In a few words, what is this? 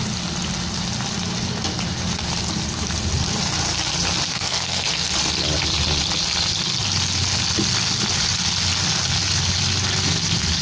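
frying meat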